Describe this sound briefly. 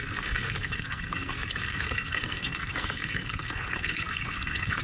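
Water running and trickling in a small garden stream, a steady splashing rush.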